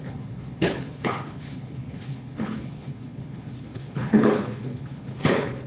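A handful of scattered knocks and clanks of metal and tools being handled, a couple of them with a brief metallic ring, over a steady low hum.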